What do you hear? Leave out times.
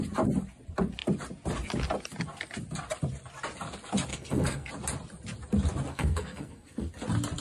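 Monkeys scrambling over a hollow plastic playground slide, with irregular taps and knocks from their hands and feet and soft monkey calls among them.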